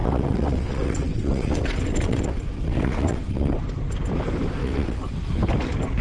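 Mountain bike rolling fast down a dirt flow trail: steady wind noise on the action camera's microphone over tyre noise, with scattered small clicks and rattles from the bike.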